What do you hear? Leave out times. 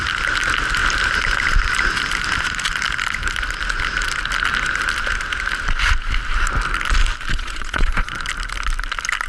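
Wind rushing over the microphone of a skier's camera during a run in a snow shower, a steady hiss with low rumble beneath.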